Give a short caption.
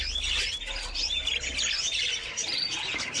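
Budgerigars chattering and chirping continuously in quick, overlapping short calls.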